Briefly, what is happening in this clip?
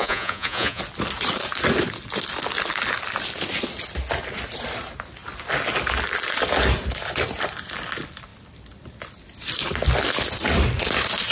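Hands squishing, poking and stretching a thick white slime mixed with coloured foam beads, giving dense runs of small crackles and pops.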